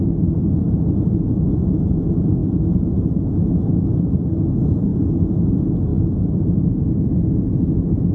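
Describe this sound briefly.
Steady, low cabin noise of a Boeing 767-300ER climbing after takeoff: engines and airflow heard from inside the cabin, with no change in pitch or level.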